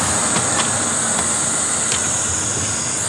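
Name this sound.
air hiss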